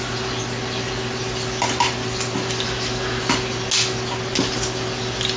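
A handful of light, scattered taps and clicks of a metal fork against a stainless steel mixing bowl while mashed egg yolk and mayonnaise are mixed, mostly in the second half, over a steady low hum.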